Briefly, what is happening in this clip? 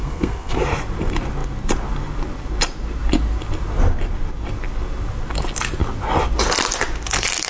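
Close-up eating of a soft packaged cheese cake: bites and chewing with small wet clicks.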